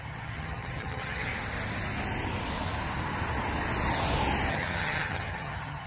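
A car passing along a country road: tyre and engine noise swelling over a few seconds, loudest about three and a half seconds in, then dropping in pitch and fading away.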